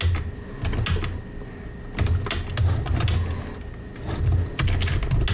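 Computer keyboard being typed on: short runs of key clicks with pauses between, as brief chat messages are typed and sent.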